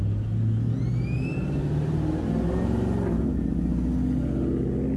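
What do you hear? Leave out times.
A motor vehicle driving by close on the street, its engine rumble running loud with a shifting pitch.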